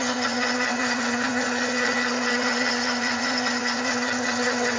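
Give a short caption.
Electric blender running at a steady speed, churning green chillies, garlic, ginger and yogurt into a paste.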